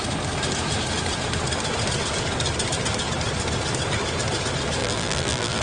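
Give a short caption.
Single-cylinder stationary diesel engine running steadily under load, belt-driving a rice milling machine that is hulling rice.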